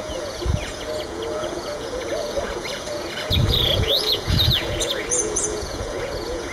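Birds calling throughout, a run of repeated low arching notes with sharp high chirps and glides around the middle. A few brief low thuds about half a second in and again around three and a half to four and a half seconds in are the loudest moments.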